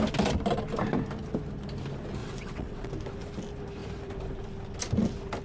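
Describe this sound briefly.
Sharp wooden knocks as a fish club strikes a freshly netted coho salmon on a boat deck.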